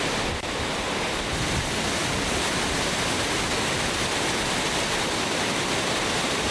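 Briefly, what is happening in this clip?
Steady rush of water from the Hukou Waterfall on the Yellow River, pouring down between its ice-covered cliffs.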